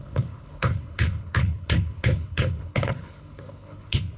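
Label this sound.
chisel handle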